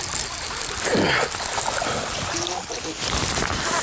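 A man's short exclamation with falling pitch about a second in, over faint steady outdoor hiss and a few small knocks as a hooked bass is fought to the boat.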